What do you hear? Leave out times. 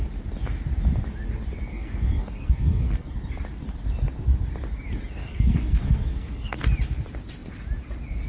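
Footsteps on a paved path as the walker moves along, with small birds chirping.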